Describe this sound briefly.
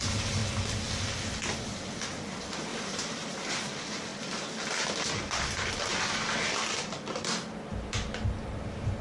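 A crinkly plastic bag rustling as dry grains are poured from it into a plastic bowl, heard as bursts of dense crackling and clicking. A low steady hum runs underneath.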